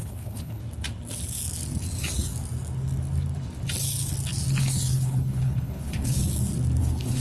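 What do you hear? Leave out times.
Water-activated resin fibre repair tape being peeled off its roll and wound around a tool handle by gloved hands.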